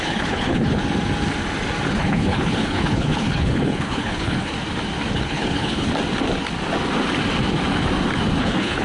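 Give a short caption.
Steady wind rumble on the microphone over a running vehicle, with a few scattered knocks.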